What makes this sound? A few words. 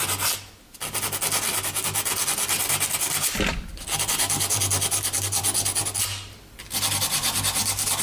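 sandpaper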